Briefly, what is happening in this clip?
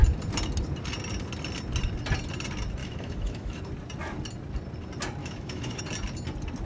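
Irregular metallic clicking and clinking of a hand-worked mechanism, over a steady low rumble.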